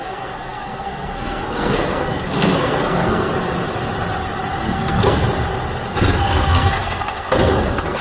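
Tamiya Sunny Shuttle Mini 4WD car running laps on its track: the small electric motor and gears whirring steadily, with several sharp knocks as the car's rollers and body strike the lane walls, louder near the end as it comes closer.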